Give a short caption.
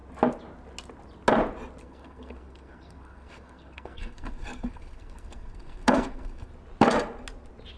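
Irregular knocks and clinks of a meat cleaver and a metal tray on a wooden chopping board while cooked lamb rack is cut up, some strikes ringing briefly.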